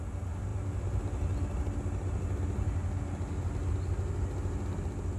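A motor vehicle engine idling: a steady, even low hum.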